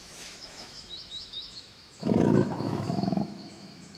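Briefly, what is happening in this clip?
Bengal tigress vocalizing.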